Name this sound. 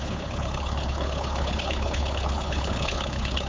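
diesel engine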